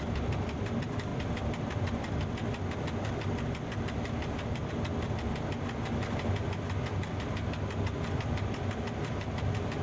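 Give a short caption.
Steady running noise inside the cab of an FS E.656 electric locomotive under way: a loud low rumble from the locomotive and rails with a fast, even vibration running through it.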